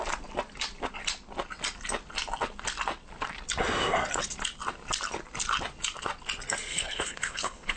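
A person chewing and biting braised octopus close to the microphone, with many quick short mouth clicks.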